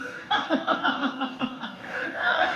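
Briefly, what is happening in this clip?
People laughing in repeated bouts, with short pauses between.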